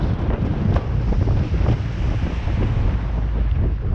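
Wind buffeting the microphone on the bow of a moving jet boat, a steady loud rush with the sound of water running past the hull mixed in.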